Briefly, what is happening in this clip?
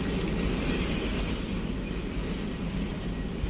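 Railway station ambience: a steady low rumble mixed with wind noise on the microphone.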